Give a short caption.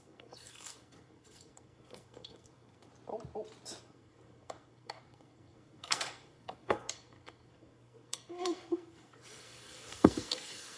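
Glass bowl, glass mason jar and plastic canning funnel clinking and knocking as crushed strawberry jam is poured into the jar.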